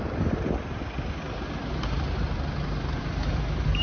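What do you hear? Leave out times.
City street ambience: road traffic running past.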